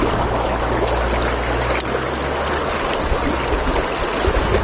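Shallow creek water flowing steadily over rocks, a continuous rushing, with a single sharp click about two seconds in.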